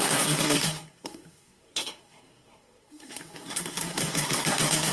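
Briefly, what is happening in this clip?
Black domestic sewing machine stitching a seam in three runs of rapid, even needle strokes. The last run is the longest and fills the final third. Between the runs come a few short clicks.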